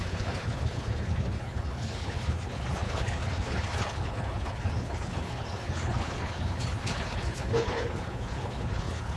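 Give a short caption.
Freight train boxcars rolling past, their steel wheels rumbling, clicking and rattling steadily over the rail joints, with a couple of short squeaks.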